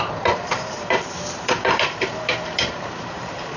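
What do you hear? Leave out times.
A cooking utensil stirring garlic in a frying pan.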